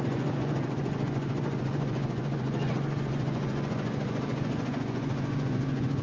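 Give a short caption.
Helicopter engine and rotor noise heard from inside the cabin.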